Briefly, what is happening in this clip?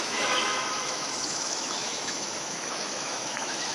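Steady outdoor forest ambience, mainly the continuous high buzz and chirr of insects.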